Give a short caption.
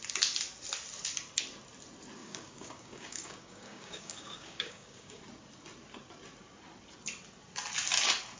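Close-up eating sounds: lettuce and herb leaves crinkling as they are wrapped around a fried pork spring roll.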